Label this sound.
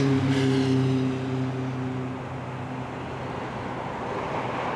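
engine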